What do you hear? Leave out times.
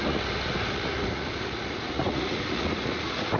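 Honda NC750X's parallel-twin engine running steadily while the motorcycle is ridden, with wind rushing over the microphone.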